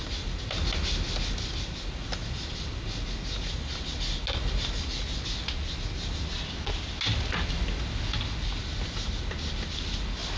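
Sparse small clicks and taps of handling, over a steady low hum. The sharpest click comes about four and a half seconds in, and a close pair comes near seven and a half seconds.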